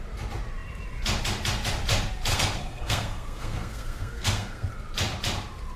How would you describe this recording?
rewriting 18 textual fragments, written at Karl Liebknecht Straße 11, Berlin, part of ”Sitting by the window, on a white chair. Karl Liebknecht Straße 11, Berlin”, window, wind, typewriter, leaves and tree branches, yard ambiance